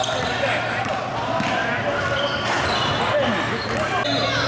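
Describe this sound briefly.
Basketball dribbling and bouncing on a hardwood gym floor, sharp knocks at irregular intervals echoing in a large hall, under indistinct players' voices.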